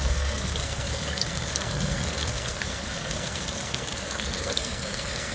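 Steady rain falling on wet pavement and parked cars: an even hiss with faint scattered drop ticks. A low rumble runs from about half a second to half a second in.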